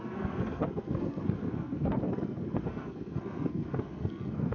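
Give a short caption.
Wooden dog sled running over a packed snow trail behind a husky team: a continuous rough scraping rumble from the runners, with scattered knocks and rattles from the sled and wind buffeting the microphone.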